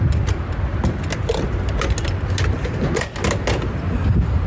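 Gas-pump fuel nozzle and hose clicking and clunking as the nozzle is taken off the pump and carried to the car's filler, several sharp knocks about a second apart over a steady low rumble.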